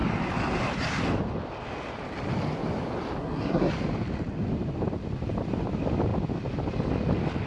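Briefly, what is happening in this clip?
Wind rushing over an action camera's microphone while skiing downhill at about 30 km/h, mixed with skis hissing and scraping on the snow.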